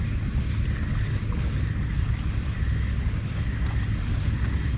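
Wind buffeting the microphone in a steady low rumble, with water washing along the hull of a moving kayak.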